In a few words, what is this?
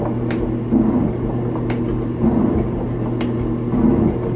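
lathe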